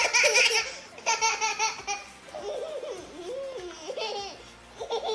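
Young children laughing in several bursts, loudest at the start, with a toddler's giggling among them.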